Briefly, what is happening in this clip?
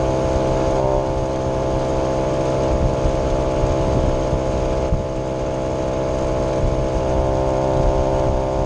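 Vintage moped's small two-stroke engine running at a steady speed under way, its pitch holding nearly level with small rises and dips.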